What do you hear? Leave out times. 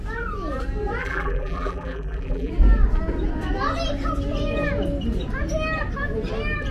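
Young children's high voices chattering and exclaiming, with no clear words.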